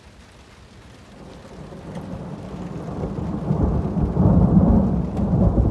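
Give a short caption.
Thunder rumbling over steady rain.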